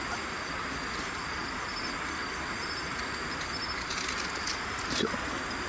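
Steady high chirring of night insects, with a short high chirp repeating about once a second. From about three and a half seconds in, there is rustling and clicking as a hand works in a mesh landing net at the lure hooked in the fish.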